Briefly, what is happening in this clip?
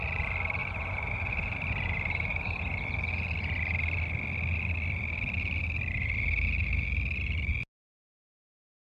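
Frogs calling.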